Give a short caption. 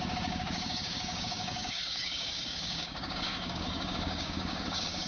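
Homemade circular sawmill with a large blade ripping a log lengthwise, a steady high whine over the running motor.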